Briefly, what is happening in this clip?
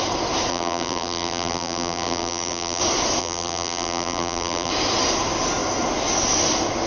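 Running sound heard inside a Heathrow Express Class 332 electric train in its tunnel: a steady rumble of wheels on rail.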